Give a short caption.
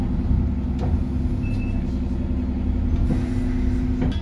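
Alexander Dennis Trident 2/Enviro 400 double-decker bus's Cummins diesel engine and transmission heard from inside the saloon while the bus is under way.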